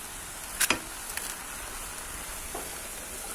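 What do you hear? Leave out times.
A pan of long bean leaves sizzling steadily on the heat.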